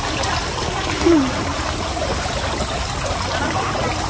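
Steady rush of running water, like a trickling stream. There is a brief low sound a little over a second in.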